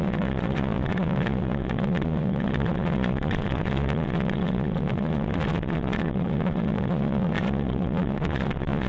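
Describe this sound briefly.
Class 5 land yacht rolling fast over hard flat ground, its wheels and frame giving a loud, steady rumble with a constant low hum and frequent small clicks, mixed with wind buffeting the microphone.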